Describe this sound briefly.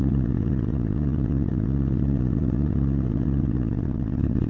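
Triumph Scrambler 1200 XC's 1200 cc parallel-twin engine running under way in city traffic.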